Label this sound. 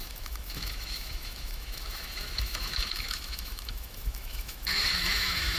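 snowmobile engine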